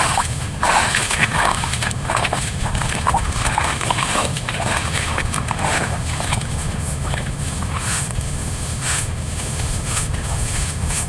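Water sloshing and splashing in a flooded rice-paddy seedbed in irregular bursts, over a steady low rumble.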